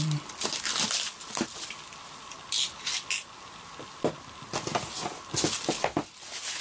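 Thin plastic shrink wrap being cut with a utility knife and torn off a cardboard box, crinkling and crackling in irregular bursts. There are a few sharp taps partway through as the box is handled.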